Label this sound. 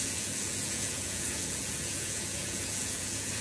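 hiss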